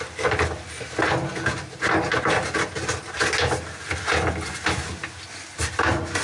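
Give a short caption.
The plastic lint-trap housing and grille of a clothes dryer being handled and pressed back into place.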